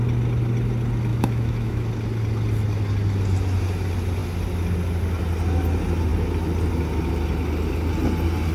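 Heavy diesel dump-truck engines running steadily while the trucks tip soil from their raised beds, with the engine note dropping a little in pitch about three seconds in. A single short click about one and a half seconds in.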